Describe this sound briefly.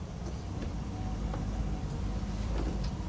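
1989 Ford Transit van's petrol engine running on the move, heard from inside the cab.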